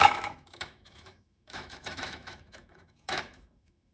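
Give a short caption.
Hard dried scallops being picked off plastic dehydrator trays and dropped into a clear plastic container: scattered sharp clicks and taps, some single and some in quick runs, with the odd knock of the trays.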